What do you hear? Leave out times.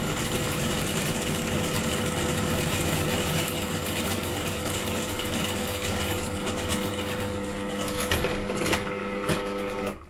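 Benchtop drill press running and drilling holes in a copper busbar clamped in a vise.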